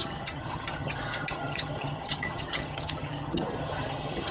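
Chopsticks and spoons clicking and clinking against bowls as people eat noodles, in scattered sharp taps with a louder ringing clink near the end. A short hiss comes just before that clink.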